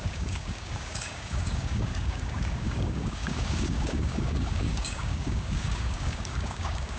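Wind buffeting the microphone in a low, uneven rumble, over choppy water washing against a concrete seawall.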